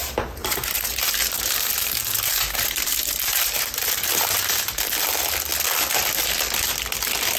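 Clear plastic packaging crinkling and crackling as a bag of small zip-lock bags of diamond-painting drills is opened and handled.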